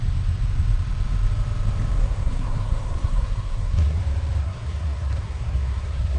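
RC model submarine's electric drive motor and propeller heard underwater as the model passes close: a faint whine of a few steady tones that starts about half a second in and changes pitch about three and a half seconds in, over a low, steady water rumble.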